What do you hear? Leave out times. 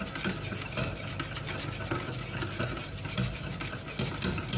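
Wire whisk beating yogurt and cream in a ceramic bowl: a fast run of soft swishes and light ticks of the wires against the bowl.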